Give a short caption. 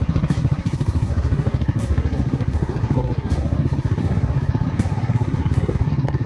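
Motorcycle engine running steadily under way, with an even low throb. Scattered small knocks and clatter come from the bike going over a rough, potholed road.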